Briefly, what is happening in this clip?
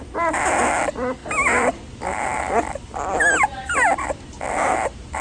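A litter of young puppies whimpering and squeaking.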